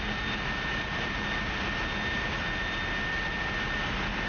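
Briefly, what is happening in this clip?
Constant loud machinery drone of running engines, with a thin steady high whine over it.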